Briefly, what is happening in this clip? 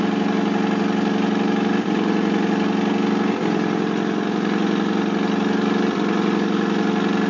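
Honda CRX Si's four-cylinder engine idling steadily on its first start.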